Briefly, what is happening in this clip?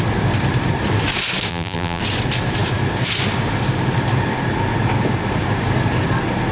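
Running noise of a JR East E2-series Shinkansen heard inside the passenger cabin: a steady low rumble.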